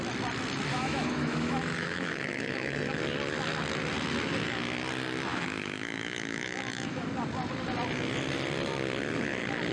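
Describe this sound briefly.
Dirt bike engines revving up and down as motorcycles race on a dirt track, the pitch rising and falling with the throttle.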